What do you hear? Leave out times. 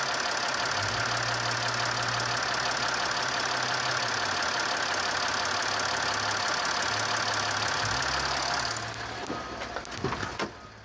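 Nissan Navara D40's 3.0-litre V6 turbo-diesel engine idling steadily, heard up close in the open engine bay.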